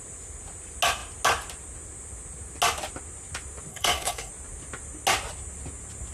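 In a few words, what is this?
hand tool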